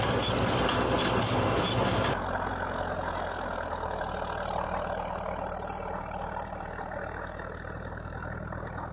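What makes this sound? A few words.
tractor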